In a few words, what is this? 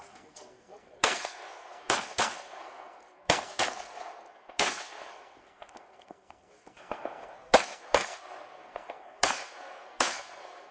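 pistol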